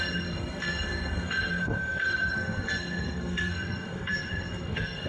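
MBTA commuter train's bell ringing steadily, about three strikes every two seconds, over the low rumble of the passing train. A single sharp clank about one and a half seconds in.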